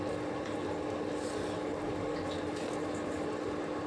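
A spoon stirring a thick, cooking ragda of mashed white peas in a pan, making a wet, bubbling sound. The spoon clicks sharply against the pan twice, over a steady hum from the induction cooktop.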